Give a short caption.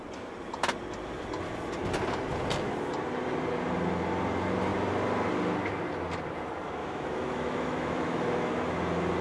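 In-cab sound of a MAN TGE van's 2.0-litre four-cylinder turbodiesel on the move.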